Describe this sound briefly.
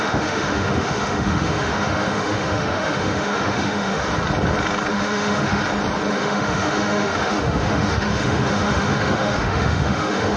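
A hovering military helicopter, its rotor and engine running steadily, heard over wind on the microphone.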